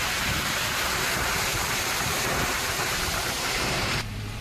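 Loud rushing and buffeting inside a moving truck's cab, wind hitting the microphone through the open side window over the rumble of the road and engine. Near the end it cuts off sharply to a steady, lower truck-engine drone.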